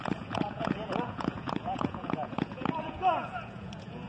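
A fast, even series of sharp claps or steps, about three or four a second, for about three seconds, followed by a short voice near the end.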